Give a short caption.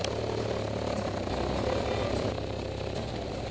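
BMW R1200GS motorcycle riding, heard from a camera mounted on the bike: a steady low drone from its boxer-twin engine under a rush of wind noise.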